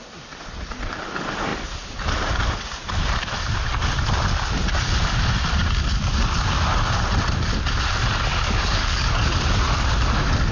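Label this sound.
skiing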